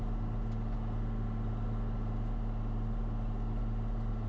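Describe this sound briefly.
John Deere 7810 tractor's six-cylinder diesel engine running steadily under load while pulling a five-bottom moldboard plow.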